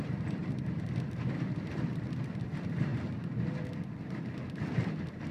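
Steady noise of a horse-drawn tram rolling along its rails, with wind buffeting the microphone.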